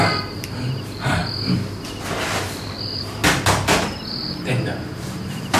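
Cricket chirps repeating every second or so, with two clusters of sharp knocks, the loudest sounds, about halfway through and near the end.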